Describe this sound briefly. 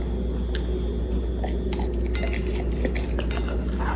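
German shepherd chewing a piece of rice-and-nori dog sushi taken from chopsticks.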